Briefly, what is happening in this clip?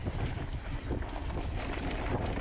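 Wind rushing over the microphone of a camera carried on a mountain bike racing along a forest trail, with a constant rumble and the bike's rattles and knocks over rough ground.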